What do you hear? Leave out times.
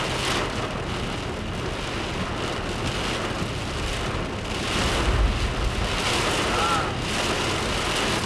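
Heavy wind-driven rain pelting the car in a severe thunderstorm's damaging winds, gusts surging and easing several times, heard from inside the parked car with the wipers running and a steady low hum underneath.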